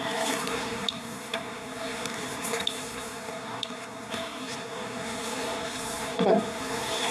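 Scattered single clicks from an SE International Geiger counter counting background radiation, coming irregularly about once every second or two. Under them, a paper towel rubs across a rain-soaked surface, with one louder wet rub about six and a half seconds in.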